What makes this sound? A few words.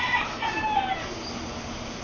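rooster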